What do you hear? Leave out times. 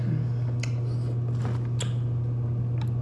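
A spoon clinking against a tall drinking glass while scooping from it: three sharp clicks over a steady low hum.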